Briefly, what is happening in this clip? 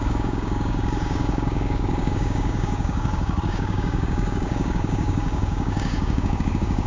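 Royal Enfield motorcycle engine running steadily at a cruising pace, with tyre noise on a wet, gravelly track and occasional clicks of grit and stones.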